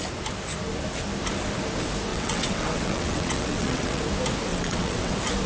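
Small, irregular clicks and light rubbing of a double-ended aluminium scriber's threaded parts as it is unscrewed and screwed back together by hand, roughly one click a second, over a steady low hum.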